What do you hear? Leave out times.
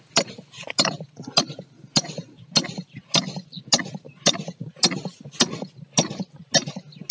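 Hand-tool work on a fitting.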